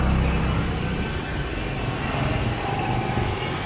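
Motor scooter passing close by, its engine rumble loudest at first and easing off after about a second as it moves away, leaving the steady noise of street traffic with other scooters further off.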